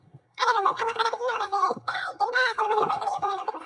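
A woman's high-pitched, wavering voice, talking or vocalizing without clear words, starting about half a second in, over a steady low hum.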